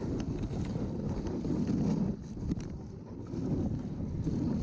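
Dog sled gliding over a snow trail: a steady rushing of the runners on the snow mixed with wind buffeting the microphone, easing briefly about halfway through.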